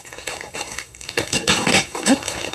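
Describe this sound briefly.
Wrapping of a pack of yarn balls rustling as it is handled.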